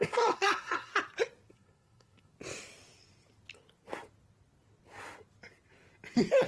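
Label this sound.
laughter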